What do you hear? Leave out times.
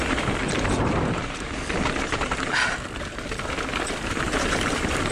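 Mondraker Level RR e-mountain bike riding fast downhill over a stony trail: continuous rumble of the tyres on gravel and rattle of the bike, with a few sharp knocks from impacts.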